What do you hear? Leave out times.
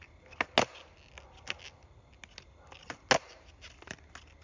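Skateboard on an asphalt path: wheels rolling in stretches, with about a dozen sharp clacks of the board being popped, landing and clattering to the ground.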